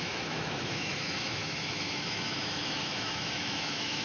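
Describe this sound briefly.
Stainless-steel strawberry washing machine running: a steady rush of water churned by its bubble generator and sprayed from rows of nozzles, with the machine's even drone underneath.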